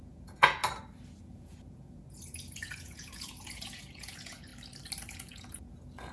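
A single sharp clink about half a second in as the wire mesh strainer and glass measuring cup are set down. Then, for about three and a half seconds, beef broth is poured from a pot through the strainer into the cup, splashing and trickling, with a light tap near the end.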